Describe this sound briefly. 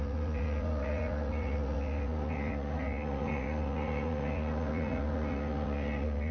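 JCB 135 skid steer loader's diesel engine running steadily, heard from inside the cab.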